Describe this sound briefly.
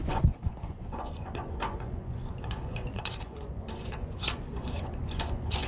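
Metal scraping and rasping as a thumbturn cylinder is turned by hand in the threaded hole of an aluminium Herculite door rail.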